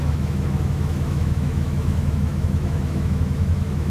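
Boat engine running steadily while under way, a constant low drone, with the rush of the wake and wind over it.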